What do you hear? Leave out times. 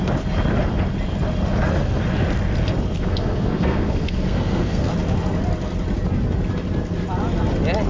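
Steady low rumble of a fishing boat's engine running.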